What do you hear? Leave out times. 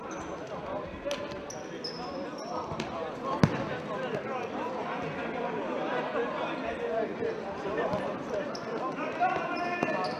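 Futsal ball play in a sports hall over steady spectator chatter.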